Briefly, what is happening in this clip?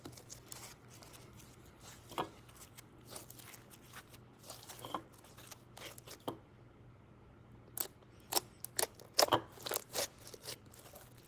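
Pink slime being squeezed, stretched and poked by hand, giving off rapid, irregular wet clicks and pops as air pockets burst.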